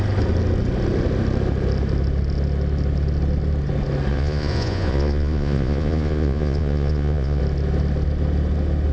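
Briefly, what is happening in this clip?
Car engine running steadily over road noise while driving.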